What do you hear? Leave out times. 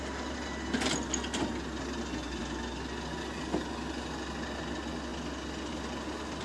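Hitachi wheeled hydraulic excavator's diesel engine running steadily under load as it digs earth, with a few short knocks from the digging scattered through.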